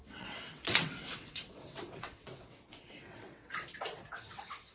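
Handling noises from floor tile being set by hand: a sharp knock about a second in, then lighter clicks and scrapes.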